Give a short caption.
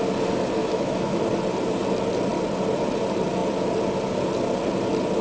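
Steady mechanical hum made of several held tones.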